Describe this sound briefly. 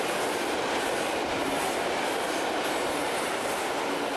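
Freight train wagons rolling along the rails, a steady rumble and clatter of wheels.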